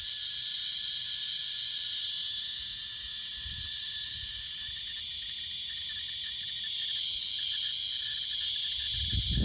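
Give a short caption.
Radiation Alert Inspector USB Geiger counter's audio clicking so fast that it runs together into a steady high-pitched crackle. The counter is held close to uranium-bearing torbernite and reads a few thousand counts per minute.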